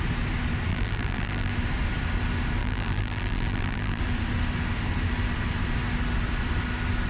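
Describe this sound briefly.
A steady mechanical rumble with a constant low hum, unchanging throughout.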